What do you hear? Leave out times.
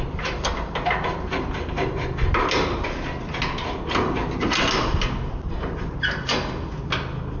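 A galvanised steel gate being worked on its hinge against a steel post, giving irregular metallic clicks and knocks.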